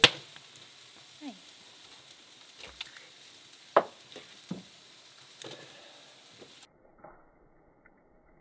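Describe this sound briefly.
Metal spatula stirring and scraping vegetables in a large wok sizzling over a wood fire, quick repeated strokes over a steady hiss.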